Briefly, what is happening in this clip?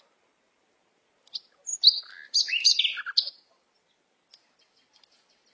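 Birds calling.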